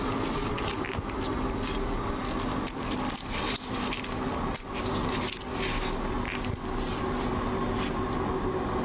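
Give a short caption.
Shells of raw marinated red shrimp crackling and squelching wetly as gloved hands pull them apart and peel them, a dense run of irregular clicks and crackles.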